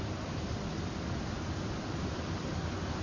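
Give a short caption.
Steady rushing of flowing water in a small irrigation ditch, an even hiss with no breaks.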